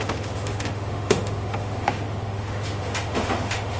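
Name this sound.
whisk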